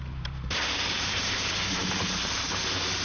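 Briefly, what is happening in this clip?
Pressure washer lance jetting water onto brick block paving, a loud steady hiss.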